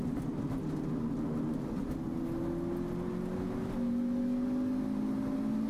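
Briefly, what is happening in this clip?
Honda Integra's four-cylinder VTEC engine and exhaust under hard driving, heard from inside the car. The revs climb and drop over and over as it accelerates out of one bend and eases or shifts for the next.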